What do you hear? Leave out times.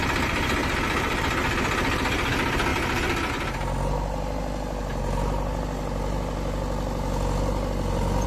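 Massey Ferguson 1035 tractor's diesel engine running, heard from the driver's seat.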